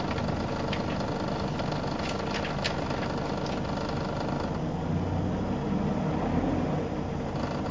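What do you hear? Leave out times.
Scania L94UB city bus's diesel engine running steadily as it drives slowly, heard from inside the passenger cabin, with a few sharp clicks of interior rattle.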